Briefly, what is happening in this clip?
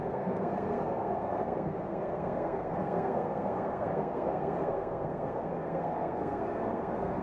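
JR 213 series electric train running steadily at speed, the even rumble of its wheels on the rails and its running gear heard from inside the driver's cab.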